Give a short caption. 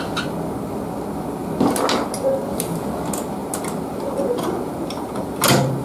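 Light, scattered clicks and taps of hand tools and wire being worked during point-to-point wiring.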